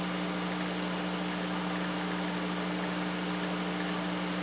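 A few faint, light computer mouse clicks as numbers are entered on an on-screen calculator, over a steady low hum and hiss.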